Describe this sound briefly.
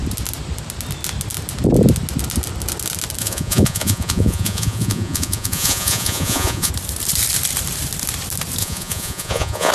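Dry grass tinder bundle rustling and crackling as it is handled and lit, catching into flame.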